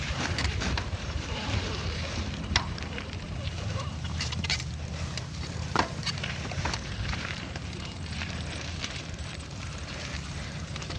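Footsteps along a grassy dirt path, with grass rustling and crackling and a few sharp clicks over a steady low rumble.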